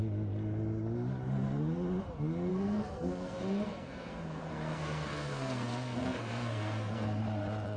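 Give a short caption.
Rally car engines at full throttle on a gravel stage. First a small white rally car accelerates away with rising revs.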